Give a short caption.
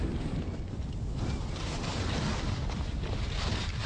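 Wind buffeting the camera microphone as a skier descends.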